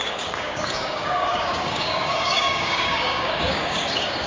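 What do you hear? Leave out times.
A basketball bouncing on a hardwood gym floor during play, with voices of players and spectators, echoing in a large hall.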